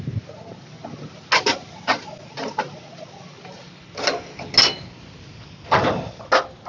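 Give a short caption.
A short rustle.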